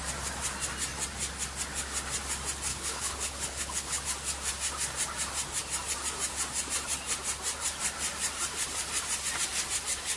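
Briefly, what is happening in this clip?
Cicadas chirring in a fast, even, pulsing rasp.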